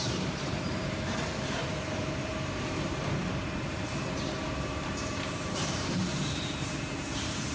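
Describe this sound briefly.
Cement roof tile making machine running with a steady mechanical drone.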